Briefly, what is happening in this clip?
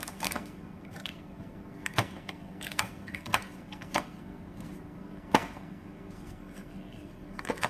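Plastic snack-bar wrappers crinkling and rustling as the wrapped mini wafer bars are handled and laid one by one into a metal tin pencil case, with irregular sharp clicks and knocks.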